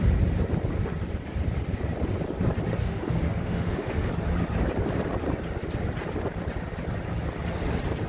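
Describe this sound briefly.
Wind buffeting the microphone on the deck of a car ferry under way, over the steady low drone of the ferry's engines and the rush of its propeller wash.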